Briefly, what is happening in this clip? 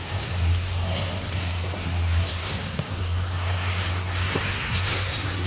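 Water hissing from a brass hose spray nozzle as a fine mist falls on a potted seedling's leaves and soil.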